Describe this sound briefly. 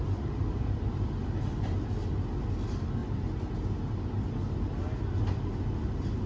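Cabin noise inside an LA Metro E Line light rail car running between stations: a steady low rumble of the moving train on its rails. Faint voices come through at times.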